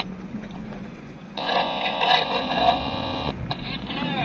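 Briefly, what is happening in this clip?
Thin, narrow-sounding voice transmissions over a two-way radio between convoy crews, switching on and off abruptly.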